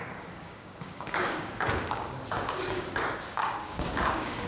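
Table tennis rally: the celluloid ball clicking sharply off the bats and the table, a run of quick clicks about two a second starting about a second in, each with a short hall echo.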